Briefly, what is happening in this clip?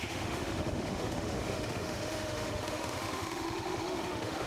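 Quad (ATV) engine revving as the rider pulls a wheelie past on sand.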